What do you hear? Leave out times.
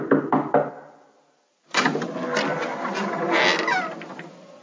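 Intro of a trap beat.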